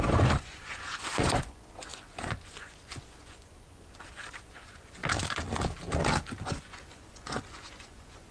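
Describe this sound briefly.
Flat stones knocking and scraping against each other as they are lifted and set by hand into a dry-stone wall: irregular sharp clacks, with a couple of longer scrapes.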